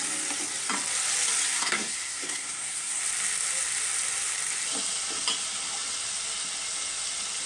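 Onions, garlic and tomatoes sizzling in hot oil in a metal pot, with a steel spoon stirring them and clinking against the pot a few times.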